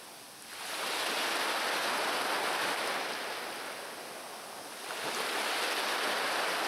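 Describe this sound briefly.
Black Sea surf.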